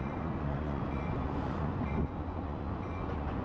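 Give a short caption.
Diesel passenger locomotive rumbling as it approaches slowly at low power.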